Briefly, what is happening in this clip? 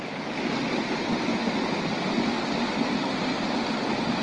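Flowing water rushing steadily.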